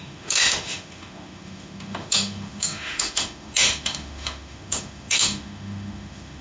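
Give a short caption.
Hand tools clicking and clinking against a motorcycle engine as it is being dismantled: a dozen or so irregular, sharp metallic taps in the first two-thirds.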